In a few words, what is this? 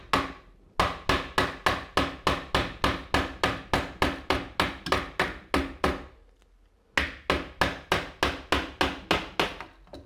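hammer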